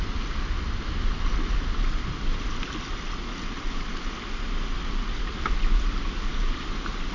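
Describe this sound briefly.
Fast, choppy river current rushing and splashing against a canoe's hull, a steady hiss of moving water, with wind rumbling on the camera's microphone.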